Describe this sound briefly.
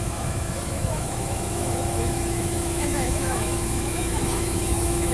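Propane forklift engine running steadily close by.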